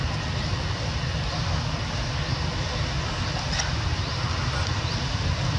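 Steady outdoor background noise with a strong low rumble, and a faint click about three and a half seconds in and another about a second later.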